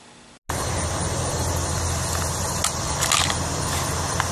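After a brief silence, a steady outdoor background, then two sharp clicks about half a second apart near the middle: a pistol being unsnapped and drawn from a Crye Precision Gun Clip holster.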